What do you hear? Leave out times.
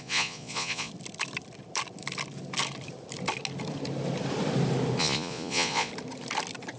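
Crackling and clicking of a cut-open plastic oil bottle being handled and pushed into a hole.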